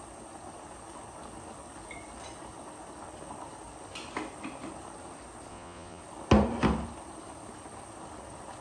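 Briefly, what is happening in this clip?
Chicken asado sauce simmering steadily in a pot.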